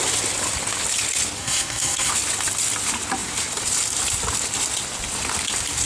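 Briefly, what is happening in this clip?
Grapevine being hand-picked: vine leaves rustling.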